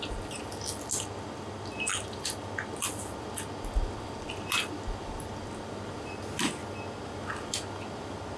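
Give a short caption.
Hands peeling the skin off a golden cuttlefish's body on a wet wooden cutting board: faint, irregular short wet clicks and smacks over a steady low room hum.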